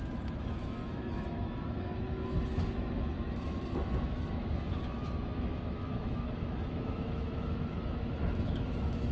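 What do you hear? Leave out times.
London Underground S8 Stock train heard from inside the carriage as it pulls away and gathers speed.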